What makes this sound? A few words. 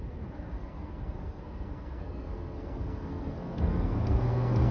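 motorboat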